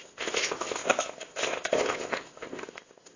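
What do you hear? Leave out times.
Thin plastic film crinkling and rustling in bursts with short pauses between them, as the wrapping is peeled off individual skinless longaniza sausages.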